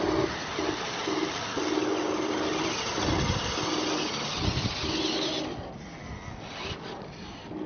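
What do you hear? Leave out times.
Radio-controlled model Volvo A40G articulated dump truck driving across gravel and dirt.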